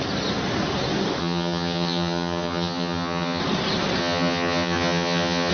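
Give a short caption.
Road traffic at a motorway toll plaza: car engines and tyres as vehicles pull away from the booths. One vehicle passes close.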